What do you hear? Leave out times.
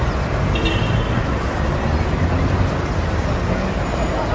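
Street traffic: a heavy vehicle's engine running.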